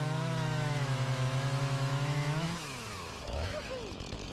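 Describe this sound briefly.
Two small two-stroke hobby chainsaws, a Husqvarna and a Makita, cutting through logs side by side at full throttle. There are three long cuts.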